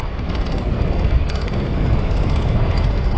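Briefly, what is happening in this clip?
Steady low rumble of a vehicle travelling on a gravel road, mostly wind on the microphone and tyre noise.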